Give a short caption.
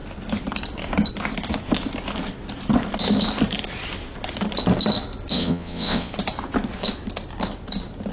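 Handling of a veg-tan leather saddlebag as its strap is fed through a metal buckle.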